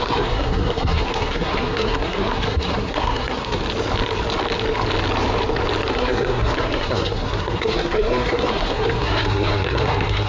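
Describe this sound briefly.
Gravel bike tyres rolling over a gravel road: a steady crackling hiss with a faint hum underneath, and occasional low thumps from bumps or wind on the microphone.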